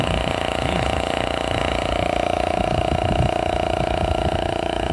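MotoMaster heavy-duty 12-volt portable air compressor running steadily while pumping up a tire, a constant even hum.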